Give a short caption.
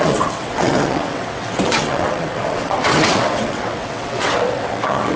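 Bowling alley din.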